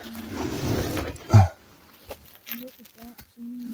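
A man grunting with effort, twice, while moving about in a cramped dirt hole, with a second or so of rustling and scraping at the start.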